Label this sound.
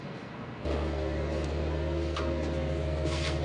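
machine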